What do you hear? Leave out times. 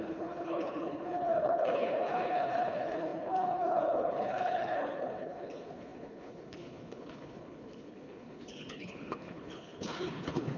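A low hall murmur between badminton rallies.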